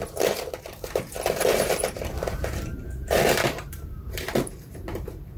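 Costume jewelry clinking and rattling as it is handled: a scatter of small metallic clicks with a light rustle between them.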